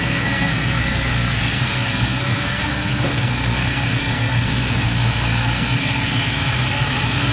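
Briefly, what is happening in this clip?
Komatsu D31P crawler bulldozer's diesel engine running steadily as it pushes dirt.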